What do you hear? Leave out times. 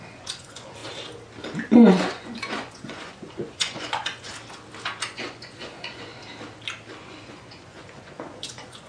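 A spoon clinking and scraping in a glass bowl of broth and noodles, with many scattered small clicks and light liquid sounds as it dips and stirs.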